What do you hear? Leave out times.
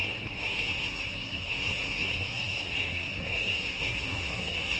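Wind buffeting the microphone of a kiteboarder's head-mounted camera at riding speed, with water rushing under the board.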